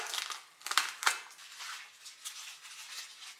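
Kitchen knife slitting open a plastic meat package, with the plastic crinkling: a sharp cutting stroke just after the start and two more about half a second in, then softer rustling as the bag is handled.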